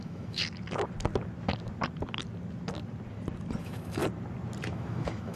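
A man chewing a mouthful of food, with a run of irregular, sharp crunching clicks.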